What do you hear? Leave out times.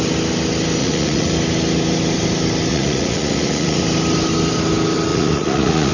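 Motorboat engine running steadily at speed while towing a banana boat, with wind and rushing water.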